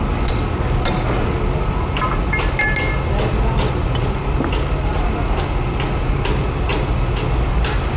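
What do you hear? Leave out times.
Hammer blows on a steel punch against a Kenter shackle on heavy anchor chain, driving its locking pin.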